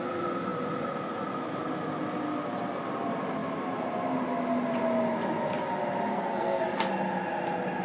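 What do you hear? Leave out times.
JR Kyushu 817 series electric train's Hitachi IGBT inverter and traction motors whining, heard from inside the motor car over rail rumble, the tones falling slowly in pitch as the train slows.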